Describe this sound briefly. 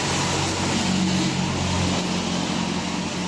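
Road traffic passing on a wet street.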